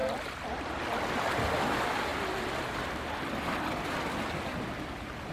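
Seawater rushing and splashing around a shoreline rock as a sea lion hauls itself out of the water onto it: a steady wash of surf.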